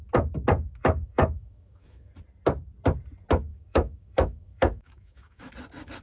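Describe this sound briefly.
Hammer driving nails into wooden boards.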